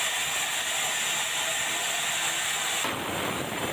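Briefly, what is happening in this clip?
Sawmill band saw resawing red meranti boards, running loud and continuously.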